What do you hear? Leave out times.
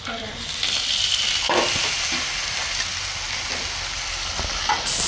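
Chopped vegetables sizzling as they fry on a large black metal griddle, with a flat metal spatula scraping and tapping against the pan in quick, irregular strokes.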